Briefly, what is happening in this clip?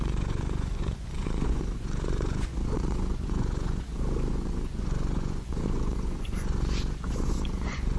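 A domestic cat purring faintly in an even, pulsing rumble while fingers scratch and stroke its fur.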